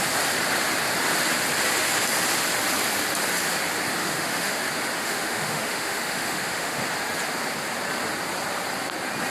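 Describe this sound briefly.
Steady rush of water and wind from a motorboat water taxi under way at speed.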